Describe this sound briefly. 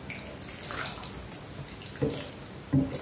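A black slotted plastic spoon stirring sliced sausages in tomato sauce in a pot.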